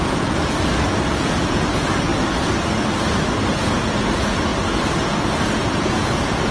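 GF-K film laminating machine running at production speed, about 150 metres per minute, laminating BOPP to CPP film: a steady, even running noise with a faint low hum held underneath.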